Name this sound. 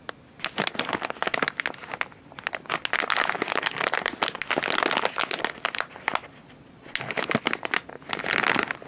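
plastic wrapper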